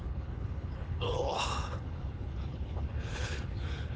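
Steady low wind rumble on the microphone outdoors. About one and a half seconds in comes a short breathy vocal sound from the person filming, like a gasp or sigh, with a fainter breath near the end.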